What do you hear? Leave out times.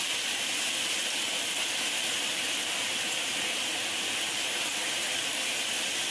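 Heavy hurricane rain falling steadily: an even, unbroken hiss.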